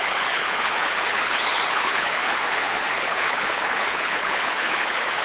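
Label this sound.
applause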